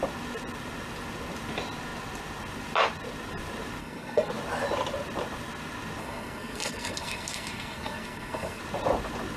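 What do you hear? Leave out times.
Kitchen dishes and utensils being handled.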